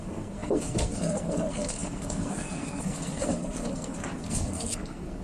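Microfibre cloth wiped over wet, soapy window glass, faint. It gives a few short squeaks and soft rubbing clicks.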